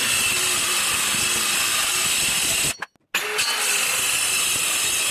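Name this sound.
circular saw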